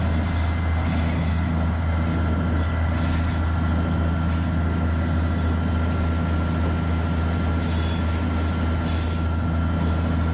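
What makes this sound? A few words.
diesel locomotive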